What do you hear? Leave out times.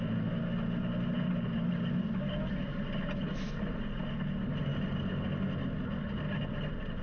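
Can-Am Maverick X3 turbocharged three-cylinder UTV engine running under way, its note wavering up and down with the throttle.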